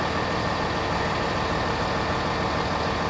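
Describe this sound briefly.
Bucket truck's diesel engine running steadily at idle, powering the Altec AT37G aerial boom's hydraulics as the boom raises and swings, with a steady high whine over it.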